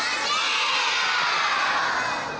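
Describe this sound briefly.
A large group of children shouting together in two long, drawn-out bursts.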